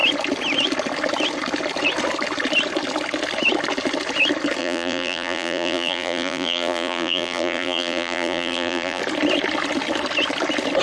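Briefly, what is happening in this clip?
Water splashing and trickling steadily as a duck and ducklings paddle and bathe.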